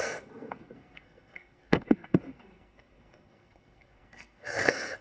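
Noodles slurped twice, each a breathy suck of about half a second, with three sharp taps close together in between, about one and a half seconds in.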